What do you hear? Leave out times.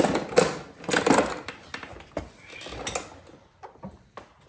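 Scattered metallic clinks, clicks and clanks of a breaker bar and hand tools working on a Lexus LS400's rear brake caliper bracket bolts and caliper.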